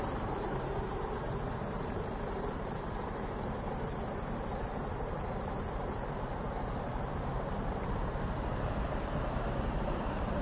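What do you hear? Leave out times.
Mercedes Actros 2551's 510 hp straight-six diesel engine idling steadily, with a steady high-pitched whine above the low rumble.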